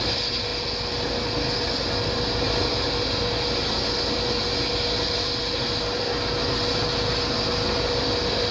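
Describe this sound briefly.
Eurocopter EC135 twin-turbine helicopter running on the ground with its main rotor turning ahead of lift-off. It gives a steady turbine whine with one constant tone, a strong high hiss and a low rumble.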